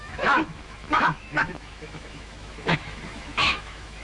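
A run of short, sharp barks, five in about four seconds, each cut off quickly.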